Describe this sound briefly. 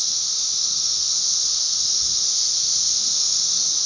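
A chorus of 17-year periodical cicadas (Magicicada): a dense, steady, high-pitched drone of many males calling at once, without pauses.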